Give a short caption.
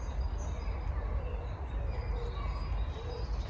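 Outdoor ambience of birds calling over a steady low rumble.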